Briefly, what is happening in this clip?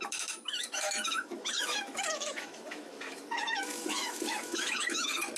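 Metalworking noise: sharp metallic clinks and knocks mixed with short squeals that bend in pitch, as metal parts are worked and rubbed.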